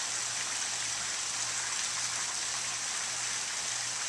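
Pool fountain jets arcing into a swimming pool: a steady, even hiss of splashing water, with a low steady hum underneath.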